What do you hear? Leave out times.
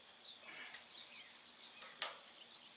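Plastic spiral hose wrap being twisted onto a hydraulic hose by hand, giving a few sharp plastic clicks and rustles.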